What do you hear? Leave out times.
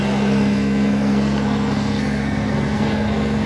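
An engine running steadily at a constant pitch, a low, even hum with no revving.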